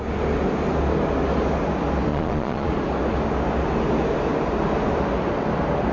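A steady, even hiss of background noise, typical of a low-quality impromptu recording. It starts a fraction of half a second in and holds at one level throughout.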